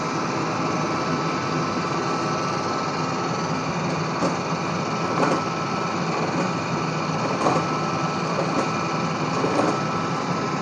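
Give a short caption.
360 S7 robot vacuum running as it drives itself back onto its charging dock: a steady motor hum with a thin whine, broken by a few light knocks.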